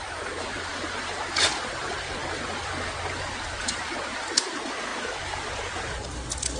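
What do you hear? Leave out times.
Food cooking in a wok over a fire.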